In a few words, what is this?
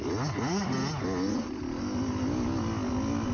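dirt bike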